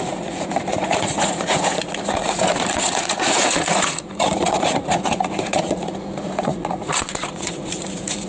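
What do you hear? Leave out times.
Hands handling and opening LEGO packaging.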